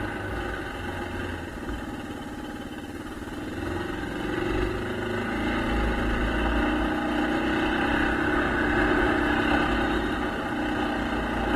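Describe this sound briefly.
1996 Yamaha Kodiak 400 ATV's single-cylinder four-stroke engine running steadily under way.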